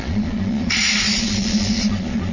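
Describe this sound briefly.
Diesel locomotive engine running.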